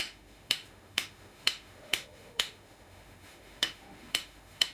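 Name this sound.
clicks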